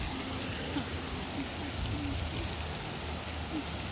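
Steady rush of water from a wave pool's small waves washing onto a shallow beach, with a low rumble underneath.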